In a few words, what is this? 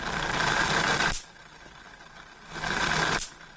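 Wimshurst machine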